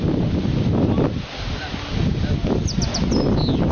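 Wind rumbling on the microphone over an open rugby field, with distant shouts from players. Several quick, high, falling bird chirps come in during the last second or so.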